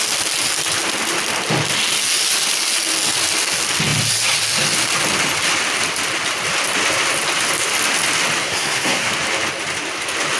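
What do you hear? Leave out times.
Rice and black gram batter sizzling on a hot tawa as it is poured and spread into a round with a spoon.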